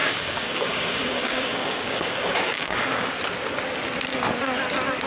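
Insects buzzing, with a steady high drone throughout and a few sharp clicks, the loudest about two and a half seconds in.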